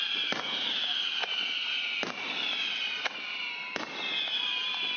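Aerial fireworks display: shells bursting with sharp bangs every second or so over a continuous crackle, with high whistles that slowly fall in pitch.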